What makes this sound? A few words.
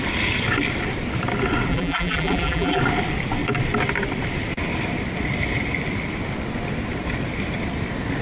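water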